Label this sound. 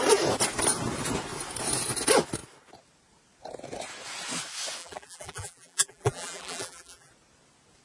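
sleeping bag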